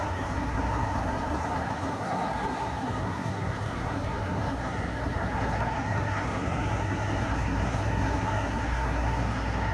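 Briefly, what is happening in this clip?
Chevrolet Avalanche's V8 engine idling steadily, a low even hum.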